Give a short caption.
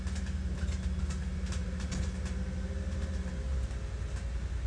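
Wright Gemini DAF DB250 double-decker bus heard from inside the passenger saloon while under way: a steady low engine drone with clicks and rattles from the body and fittings.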